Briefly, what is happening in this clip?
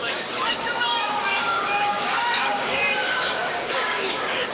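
Crowd in a large indoor arena, with many voices shouting and chattering at once at a steady level.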